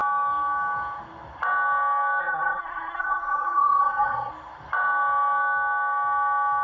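A single church bell tolling slowly, about one stroke every three seconds. The previous stroke is still ringing at the start, and fresh strokes come about one and a half seconds in and about four and a half seconds in, each ringing with the same steady tone until it dies away just before the next.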